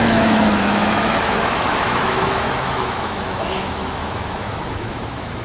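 A car passing on a street, its tyre and engine noise loudest about half a second in and then slowly fading away.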